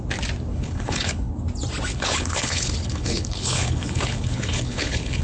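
Footsteps, light knocks and rustling as someone moves about, with a sharp click at the start and another near the end, over a faint low hum.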